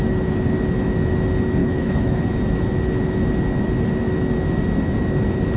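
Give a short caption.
Airbus A321neo turbofan engines running steadily, heard from the passenger cabin while the airliner rolls on the runway before the takeoff run. It is an even rumble with a constant whine, and the pitch does not rise.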